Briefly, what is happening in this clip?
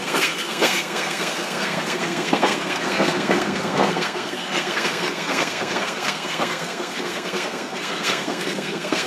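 Ride noise inside an open wooden passenger car of a narrow-gauge train: steady clickety-clack of the wheels over rail joints and rattling of the car.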